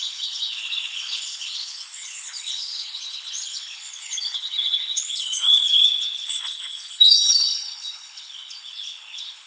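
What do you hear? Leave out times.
Songbirds singing.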